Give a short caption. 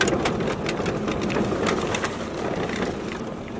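Cabin noise of a Toyota four-wheel drive driving over a rough desert track: a steady rumble with frequent sharp clicks and rattles.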